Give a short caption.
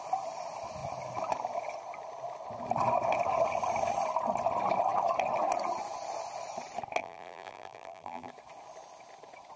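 Scuba diver breathing through a regulator underwater: a short hiss on each inhale.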